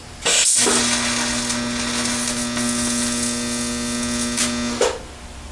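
TIG welding arc: a crackling strike about half a second in, then a steady electrical buzzing hum from the arc for about four seconds that cuts off suddenly.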